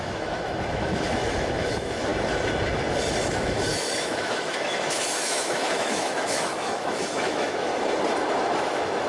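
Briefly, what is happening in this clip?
Passenger train running, heard from a carriage window: a steady rumble with the wheels clicking over rail joints and switches.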